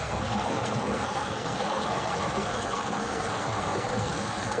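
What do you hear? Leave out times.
Small mountain stream running over rocks and boulders in a steady, even rush of water.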